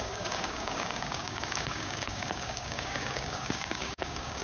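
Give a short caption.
Steady light rain falling, with many single drops ticking sharply and irregularly close by.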